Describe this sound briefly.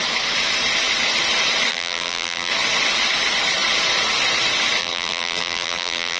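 Band sawmill blade cutting lengthwise through a mahogany beam, the saw running at a steady, even level with no pauses.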